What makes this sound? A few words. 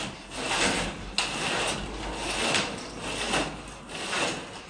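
cable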